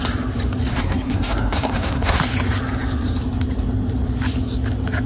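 Pokémon trading cards being handled and moved around in the hands: faint rustling with scattered light ticks of card edges sliding against each other, over a steady low hum.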